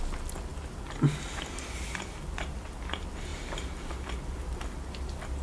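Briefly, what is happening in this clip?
Chewing and biting into sauce-covered rotisserie chicken: a steady run of small irregular clicks and smacks from the mouth.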